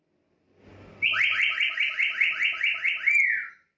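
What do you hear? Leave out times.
Black-capped lory calling.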